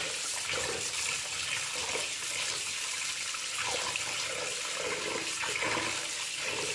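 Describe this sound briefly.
Tap water running into a plastic bowl in a stainless steel sink, splashing as fish steaks are rubbed and rinsed by hand.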